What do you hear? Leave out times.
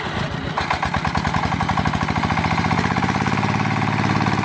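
Small engine chugging into life.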